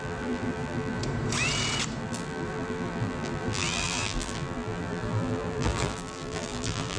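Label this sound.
power tool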